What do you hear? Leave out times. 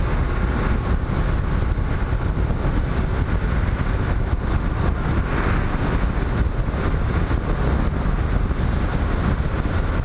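Motorcycle riding at a steady cruising speed: a constant wind rumble on the microphone, with the bike's engine and tyre noise running underneath.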